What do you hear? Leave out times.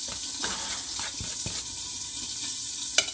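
Steady frying sizzle from a lidded frying pan on the stove, with metal kitchen tongs clicking and scraping now and then as salad is served onto a plate.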